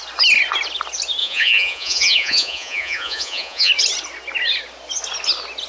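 Several birds chirping and singing at once, a busy run of quick, high overlapping chirps and short warbled phrases.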